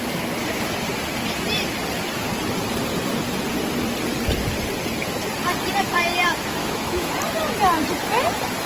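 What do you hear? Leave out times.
Water running steadily in a stream: an even, unbroken rushing.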